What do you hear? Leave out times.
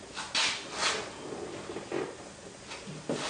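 Motorcycle fuel tank being lowered and worked into place by hand on a Kawasaki Ninja 1000SX: scattered knocks, clunks and rustles.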